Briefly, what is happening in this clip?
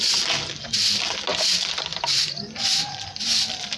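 Short hand broom of bundled dry stalks sweeping bare packed earth.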